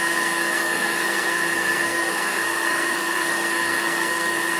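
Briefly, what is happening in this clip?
Electric juicer motor running with a steady whine while juicing vegetables.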